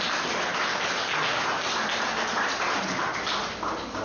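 Audience applauding, a dense patter of many hands clapping that starts at once and dies away near the end.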